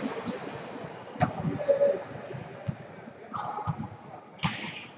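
Indoor volleyball game sounds in a gym hall. There is a sharp ball hit about one and a half seconds in, a short high squeak a little after three seconds like a sneaker on the court, and a burst of players' voices near the end.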